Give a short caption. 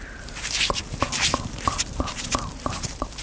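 White rubber gloves worked by hand close to a microphone.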